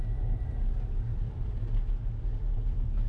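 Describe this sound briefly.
Steady low wind rumble and road noise picked up by a bike-mounted action camera while riding along a paved street.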